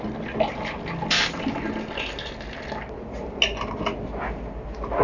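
Hot pomegranate juice trickling and dripping through a plastic funnel into a glass bottle, with a short splashing hiss about a second in. Then several light clicks as a metal cap is screwed onto the bottle, sealing it while still hot.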